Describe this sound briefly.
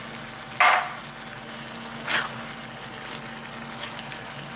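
Stainless pan of broccoli, chicken and cheddar cheese soup simmering on a hot plate with a steady low sizzle.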